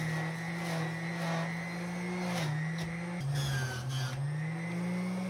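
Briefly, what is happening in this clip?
Electric centrifugal juicer motor running with a steady whine.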